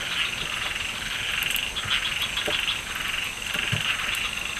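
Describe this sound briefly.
A dense chorus of frogs croaking, pulsing on and off, over a steady high-pitched hum.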